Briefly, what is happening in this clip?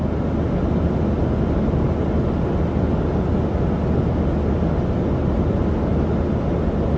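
A white-noise recording of the kind used for relaxation, playing as a steady, even rushing noise. It is weighted toward the low end, with a low hum beneath, and is more rumbling than hissy, somewhat like an aircraft cabin.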